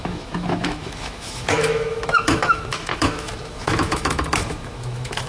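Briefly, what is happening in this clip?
White PVC pipe and elbow being pushed and twisted onto a vacuum canister's inlet as a dry fit: a string of sharp plastic clicks and knocks.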